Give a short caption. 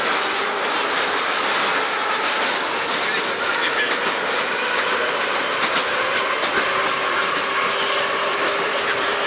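Kyiv Metro train running at speed, heard from inside the car: steady rolling and running noise.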